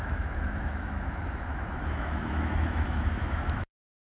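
Wind buffeting the microphone: a steady low rumble with a faint hiss, which cuts off suddenly near the end.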